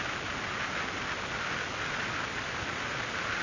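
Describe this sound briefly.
Steady rush of wind noise from a car driving at speed along an open road.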